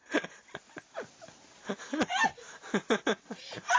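Dachshund puppy giving a quick series of short yips and whines, several falling in pitch, as he excitedly searches for his owner.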